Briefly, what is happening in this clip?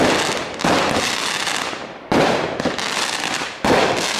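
Fox Fireworks Silk Willow 25-shot consumer fireworks cake firing.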